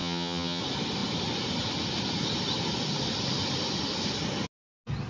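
Rushing floodwater of an overflowing river: a steady roar of fast, churning water. It cuts out for a moment about four and a half seconds in and returns deeper.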